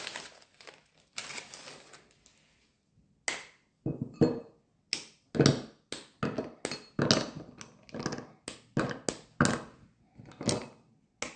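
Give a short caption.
Crinkling and rustling of wrapping material being handled, with a sharp knock now and then.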